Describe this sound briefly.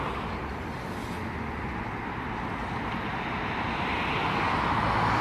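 Expressway traffic noise: a steady wash of tyre and engine sound from cars on the road below, swelling and fading as vehicles pass.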